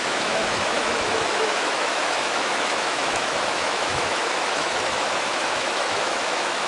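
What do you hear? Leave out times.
Rain falling steadily onto moving floodwater: an even, unbroken hiss.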